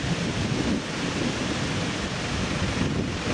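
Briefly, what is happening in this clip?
Wind buffeting the microphone over a low road rumble from a vehicle driving slowly through city streets.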